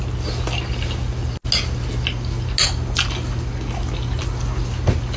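Close-miked chewing: a few sharp, wet mouth clicks scattered among quieter chewing, over a steady low hum.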